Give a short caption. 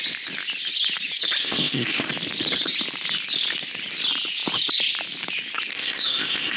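A dense chorus of small songbirds chirping and singing, with many short calls overlapping without a break, and scattered sharp ticks among them.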